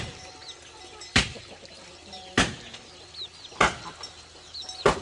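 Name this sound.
footsteps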